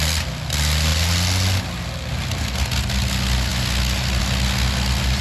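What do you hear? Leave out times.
Lancaster bomber's piston engines running at idle.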